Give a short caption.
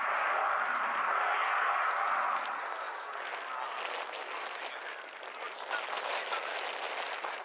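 Su-27UB fighter's twin AL-31F turbofan engines passing overhead.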